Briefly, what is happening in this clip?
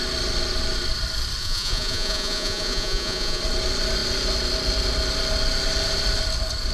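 Motorcycle engine running while the bike is ridden, its note shifting as the rider changes speed, over a low wind rumble on the microphone.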